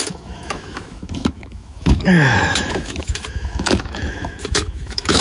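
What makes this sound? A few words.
clatter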